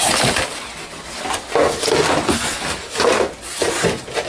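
Cardboard being handled: a cardboard accessory box full of papers is lifted out of a shipping carton and set aside, with irregular rustling and scraping and a few sharp knocks, the sharpest a little over a second in.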